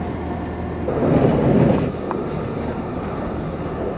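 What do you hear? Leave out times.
Interior running noise of a Class 168 diesel multiple unit under way: a steady rumble of wheels on rail and the underfloor diesel engines.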